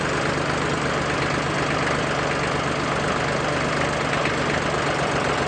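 Massey Ferguson 35 tractor's diesel engine running steadily with the hand throttle raised above idle while the engine is still cold.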